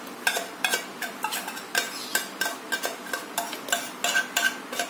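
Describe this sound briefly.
Metal food tin being tapped and knocked against the rim of a plastic blender jar to shake its contents out: runs of quick taps with a ringing metallic note, broken by short pauses.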